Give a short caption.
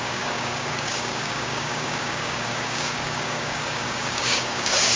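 Steady background hiss with a few brief scratches of a gel pen drawing on paper.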